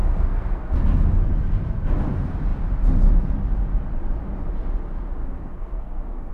Hafenviertel, Linz, Österreich - unter der autobahnbrücke
unter der autobahnbrücke, linz
Linz, Austria, January 2015